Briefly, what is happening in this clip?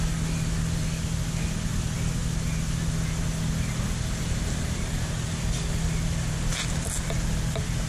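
A motor running steadily: a low rumble with a constant hum.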